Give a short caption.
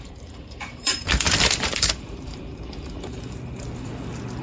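A metal ladle clinking and scraping against a glass mixing bowl and a stainless steel saucepan, with a few sharp knocks.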